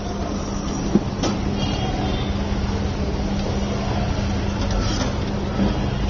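Steady rumble of street traffic with a constant low hum, broken by a few light clicks and one sharp knock about a second in.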